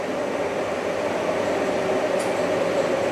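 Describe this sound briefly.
Soundtrack of the fusion-pulse video.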